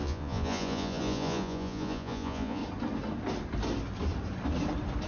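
Hand cart's wheels rolling over wooden deck boards: a low rumble broken by irregular clacks.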